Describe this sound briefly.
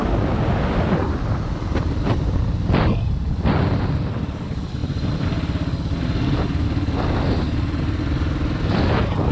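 Suzuki DR650RSE single-cylinder four-stroke engine running as the motorcycle rides along, mixed with wind rushing over the microphone.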